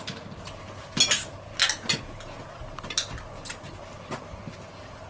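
Knife and fork clinking and scraping on a plate while cutting a bacon-wrapped spring roll: about half a dozen short, irregular sharp clicks.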